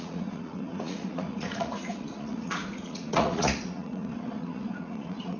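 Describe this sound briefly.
Water running from a kitchen tap as food is washed in the sink, with splashing and scattered knocks.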